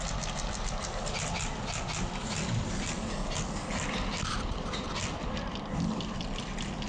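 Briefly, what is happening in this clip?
Scattered sharp cracks and clicks of airsoft gunfire and BBs striking plywood walls, irregularly spaced.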